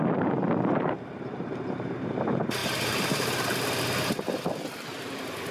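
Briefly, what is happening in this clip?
Cruiser motorcycle's engine running under way, mixed with heavy rushing wind noise.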